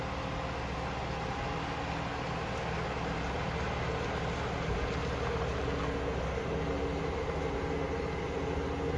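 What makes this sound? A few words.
garbage truck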